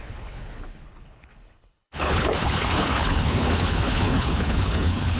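A vehicle driving over a rough, rocky unpaved track: a steady low rumble of engine and tyres on gravel, with wind on the microphone. The sound fades out to silence about one and a half seconds in, then comes back louder.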